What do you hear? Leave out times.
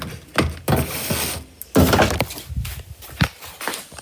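Handling noise.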